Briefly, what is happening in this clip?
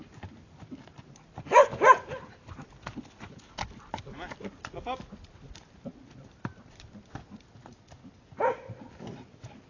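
Horse trotting on dirt in a round pen, its hooves making irregular short thuds and clicks throughout.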